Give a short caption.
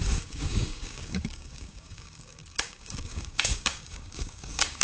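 Plastic packaging crinkled and crushed close to the microphone, ASMR-style, in irregular crackles.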